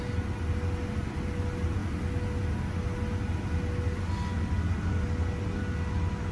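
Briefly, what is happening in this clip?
Steady drone of boiler-house machinery: a constant low hum with a few steady whining tones held over it.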